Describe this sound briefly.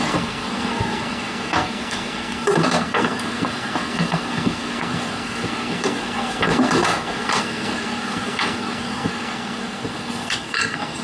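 Aluminium pressure cooker lid being fitted and pressed shut on the cooker: a run of irregular metal clanks and knocks.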